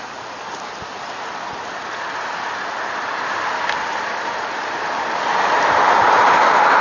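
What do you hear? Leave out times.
Four-engine Lockheed C-130 Hercules turboprops.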